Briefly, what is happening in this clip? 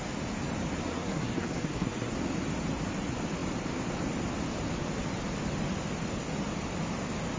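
A cold lahar, a volcanic mudflow from Mount Semeru, rushing down the river gorge as a steady, unbroken noise.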